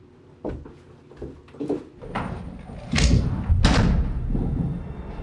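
A few light knocks, then two heavy slams about three and four seconds in, over a low rumbling drone that carries on after them.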